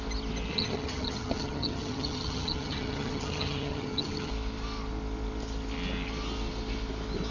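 A steady engine hum, like a vehicle idling, with short high bird chirps through the first half.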